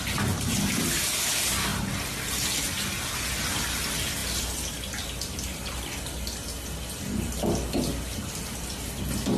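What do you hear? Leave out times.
A handheld shower head sprays water steadily onto a dog's coat in a shower stall, with a few short knocks and splashes.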